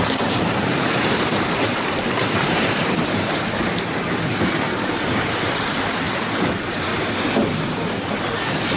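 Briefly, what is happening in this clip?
Outboard motor running as an aluminium skiff moves through choppy sea, with wind buffeting the microphone and water rushing and splashing along the hull.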